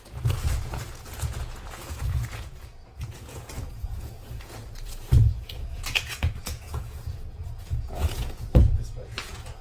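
Clear plastic packaging crinkling and rustling as a sealed jersey is handled. Two sharp thumps of handling come about halfway through and again a few seconds later.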